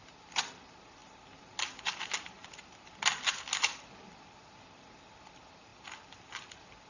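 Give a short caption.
A plastic 3x3 Rubik's Cube being turned by hand, its layers clicking as they snap round.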